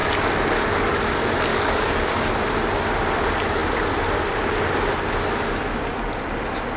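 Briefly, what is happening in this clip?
Steady engine drone with a faint humming tone, the machinery of the large cruise ship and its escorting tugboat as they move along the river.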